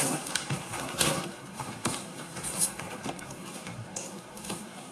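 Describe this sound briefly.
A long corrugated cardboard box being cut and pried open with a knife: irregular scraping and crackling of the cardboard, with sharp knocks now and then.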